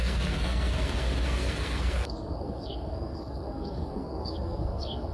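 Low steady rumble of a car's engine running, heard from inside the car; about halfway through the sound cuts to a quiet street where a bird gives a few short whistles, each sliding down in pitch.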